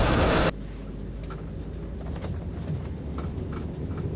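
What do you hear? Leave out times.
2001 Toyota Avalon's 3.0 L V6 engine and road noise as the car gets going and drives, picked up from under the rear of the car: a few sharp knocks.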